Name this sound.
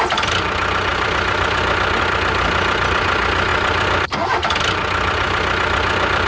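tractor engine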